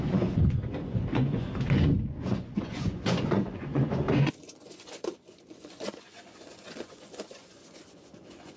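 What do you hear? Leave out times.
Knocks, thumps and clatter of a person climbing into a pickup bed under a camper shell and shifting gear about.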